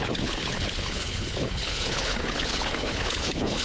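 Mountain bike rolling fast downhill over a leaf-covered dirt trail: steady wind rush on the microphone over tyre rumble, with many small clicks and rattles from the bike.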